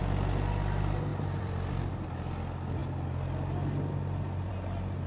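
Mahindra 275 DI tractor's three-cylinder diesel engine running steadily as the tractor hauls on a rope, easing slightly in level about a second in.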